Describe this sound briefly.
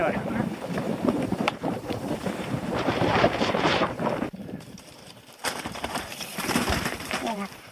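Mountain bike ridden down a rough trail, heard through a helmet-mounted microphone: wind buffeting the mic over the rumble and rattle of tyres and bike on the ground.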